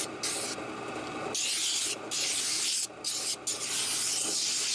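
Belt-driven drum sander with a 60-grit sleeve, a wooden workpiece pressed against the spinning drum in short repeated passes to shape its edges. Each contact gives a loud abrasive hiss that stops and starts several times, over the steady running of the motor and drum between passes.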